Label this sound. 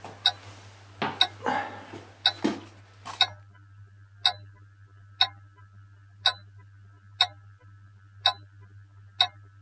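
clock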